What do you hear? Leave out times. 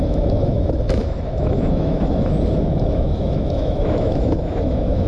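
Heavy wind rush on the microphone of a bicycle-mounted camera at riding speed, mixed with tyre noise on asphalt.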